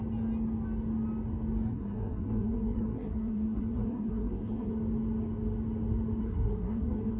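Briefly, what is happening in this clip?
Cabin noise inside a Boeing 737 MAX 8 taxiing, its CFM LEAP-1B engines at idle: a steady low drone with a constant hum.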